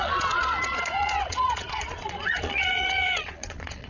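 Several high-pitched voices shouting at length over one another, loudest about two and a half seconds in, then dying away shortly before the end.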